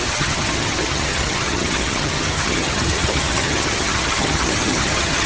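Steady rushing of a tall, thin waterfall pouring down a rock face.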